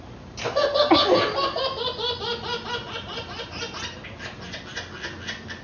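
A woman's sneeze about half a second in, then a baby laughing hard in rapid bursts, about four or five a second, slowly fading.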